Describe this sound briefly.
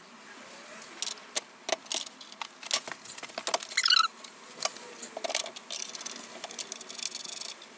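Hardwood workbench parts being handled and screws worked by hand with a screwdriver: scattered knocks, clicks and rattles of wood and hardware, with a few short squeaks.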